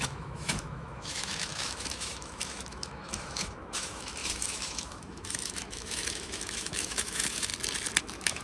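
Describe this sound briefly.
Packaging handled by hand as a boxed speaker is taken out and unwrapped: irregular rustles with a few short, sharp clicks.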